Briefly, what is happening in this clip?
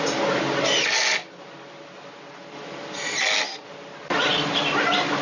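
Power drills working pine.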